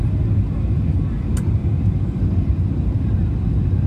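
Airliner cabin noise heard from a window seat over the wing during the descent: a steady low rumble of the engines and airflow. A single click about one and a half seconds in.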